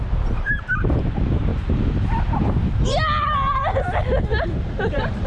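A dog lets out a high whining cry lasting about a second, then a few short yips, over steady wind buffeting the microphone.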